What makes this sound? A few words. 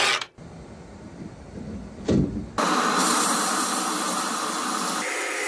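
rust scraping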